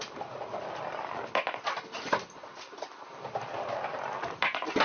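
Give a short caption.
Irregular knocks and clatters inside an empty box trailer: boots on the trailer floor and a large tractor tyre being moved about during unloading.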